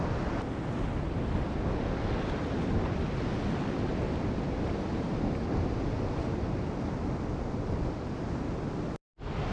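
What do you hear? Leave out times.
Ocean surf breaking and washing over rocks in a steady rush, with wind buffeting the microphone.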